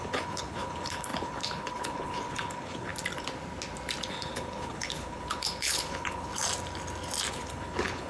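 A person chewing and crunching Doritos nacho chips with shrimp: irregular sharp crunches, loudest about five and a half seconds in.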